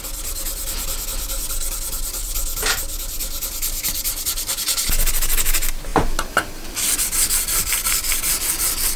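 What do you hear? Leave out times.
Brass lighter shell being sanded with a sanding block in rapid back-and-forth scraping strokes, with a few short pauses, to flatten the small unevenness left from its dents.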